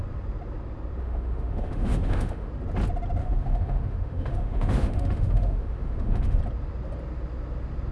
Kramfors N, Sverige - Snowy mountain drive in old Volvo
Movable recording from inside my old Volvo on snowy bumpy roads in the mountains down to a less bumpy coastland rainy urban place, and the car (which isn´t in very perfect state) made some wonderful composition by itself - so i had to record this. The actual road is the mountain road between Sollefteå and Örnsköldsvik. When the recording is starting we´re somewhere around Gålsjö and when it is stopping we´re in Örnsköldsvik city by the seacoast. The climate changes as the vehicle moves more down to the sealevel. More high up there is a lot of snow (and problems with the state of the road aswell).
Some notes written on the 3rd jan 2012:
the actual car journey was made in december, around the 8th 9th or
something thereabout - and captures a sound i have been hearing for
years in my car - - that only comes through under some special
conditions - it´s like the weather humidity is affecting the
squeeking... well you will hear - it´s not very special except this
Sweden, 10 December 2011